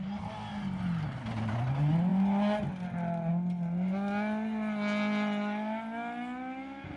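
Rally car engine at high revs as the car comes through a gravel bend: the revs drop and climb back about a second in, then are held high.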